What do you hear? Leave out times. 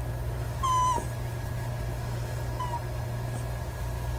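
Fox kit whining during a belly rub, a sign of her pleasure: four high whines.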